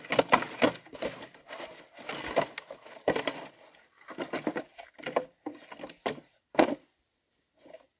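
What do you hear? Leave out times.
Dry bamboo poles knocking and clattering against one another and the ground as they are handled and stacked, in many irregular sharp knocks.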